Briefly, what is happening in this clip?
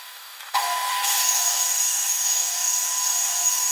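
A piston is tapped with a mallet in a metal lathe's chuck, about nine light knocks, to true it against a dial indicator.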